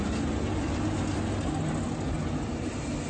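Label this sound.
train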